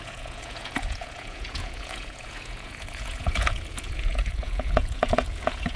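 Hot boil water pouring from a stainless steel stockpot into a plastic colander, then boiled crawfish, corn cobs and potatoes sliding in, with a quick run of knocks and thuds from about three and a half seconds in.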